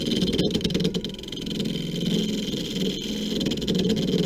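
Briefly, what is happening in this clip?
WEN 3421 mini lathe running steadily while a gouge cuts a spinning wood cylinder: a constant motor hum and whine with the rough hiss of the cut.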